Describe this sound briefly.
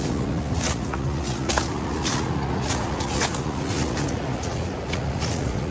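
Footsteps crunching along a woodland trail through dry leaves, grass and twigs, in an irregular run of short crackling steps.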